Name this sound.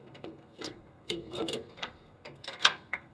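knocks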